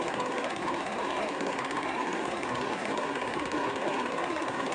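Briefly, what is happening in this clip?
Film projector running: a steady mechanical whirring clatter.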